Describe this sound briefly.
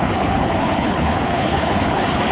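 Nankai electric train passing through a station at speed.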